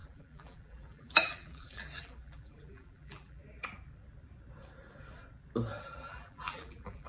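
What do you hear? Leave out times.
A metal spoon clinks against a glass bowl.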